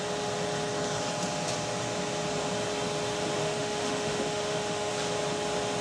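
Steady whir of a dust-collection vacuum running through the shaping-room hose, an even hiss with a constant low hum in it.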